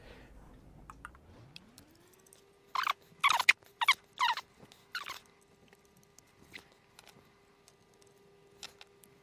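Small screwdriver turning out the screws that hold a 2.5-inch laptop hard drive in its metal caddy: a run of short scratchy clicks and squeaks from about two and a half to five seconds in, then a few faint ticks. A faint steady hum comes up about one and a half seconds in and holds.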